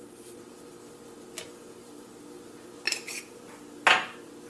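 Small glass spice jar clinking and knocking on a stone countertop: a few light ticks, a short cluster of clinks about three seconds in, then one sharp knock about four seconds in.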